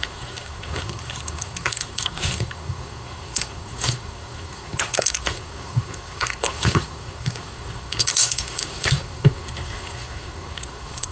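Thick pale slime being kneaded and squeezed by hand, giving scattered clicks and pops in irregular clusters. The loudest run comes about eight and a half seconds in.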